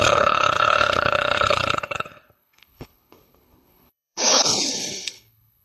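A woman's long, loud burp with a steady pitch, lasting a little over two seconds. A second, shorter sound follows about four and a half seconds in.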